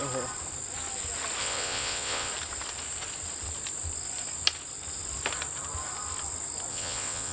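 Insect chorus in the trees, a steady high-pitched drone, with two sharp clicks about halfway through.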